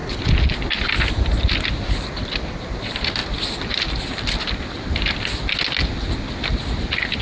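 Footsteps crunching on the loose crushed-stone ballast of a railway track, an irregular run of sharp crunches with the loudest about a second in and near six seconds.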